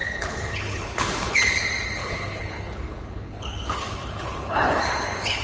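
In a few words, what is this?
badminton racket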